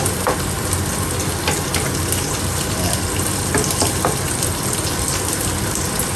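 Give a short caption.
Spinach cooking in its own released juices in a frying pan, a steady sizzle throughout.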